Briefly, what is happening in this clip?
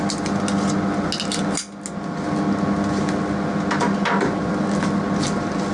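Single pistol shots in an indoor range, each a sharp crack.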